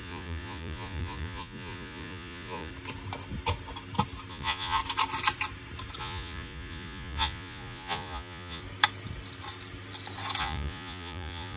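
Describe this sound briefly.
Hands working a small black plastic box: plastic clicks and knocks, with rubbing and scraping as a hole is drilled through the plastic with a thin hand drill, over a steady low hum.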